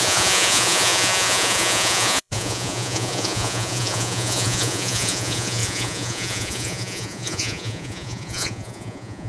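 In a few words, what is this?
cooking pot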